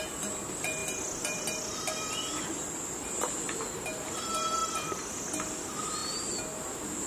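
Insects droning in a steady high-pitched hum, with short faint calls breaking in every second or so.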